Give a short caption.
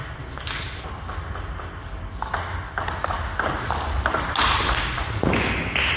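Table tennis rallies: the ball clicking sharply off the paddles and the table in quick runs, with short pauses between points.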